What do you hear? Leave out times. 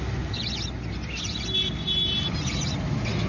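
A vehicle engine runs steadily under general street noise.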